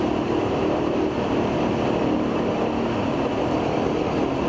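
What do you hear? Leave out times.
Ilyushin Il-14's left engine, a Shvetsov ASh-82T fourteen-cylinder radial, running steadily during a ground run-up, heard from inside the cockpit. Its pitch and loudness stay even throughout.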